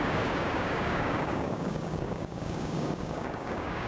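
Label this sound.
drone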